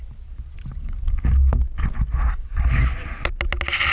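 Seawater sloshing and splashing around the camera as it breaks the sea surface, with a low rumble of moving water and a few sharp knocks. About three and a half seconds in comes a quick run of sharp clicks, and a hissing wash of water grows from about three seconds in.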